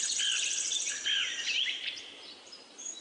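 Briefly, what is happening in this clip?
Birds chirping, many short call notes overlapping, with a rapid high trill above them.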